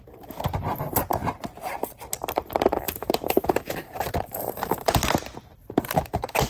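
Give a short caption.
Toy-car blister pack being handled and opened by hand.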